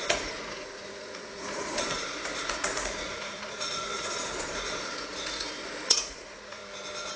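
Electric hand mixer running, its beaters knocking and clattering against the stainless steel bowl as they work a crumbly flour mixture. One sharp clack about six seconds in.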